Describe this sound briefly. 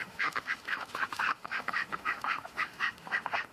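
A flock of ducks quacking and chattering in quick, overlapping calls, with a low rumble underneath.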